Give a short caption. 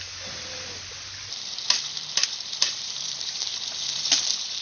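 Chicken pieces sizzling in hot oil in a small pan over a wood fire, a steady frying hiss.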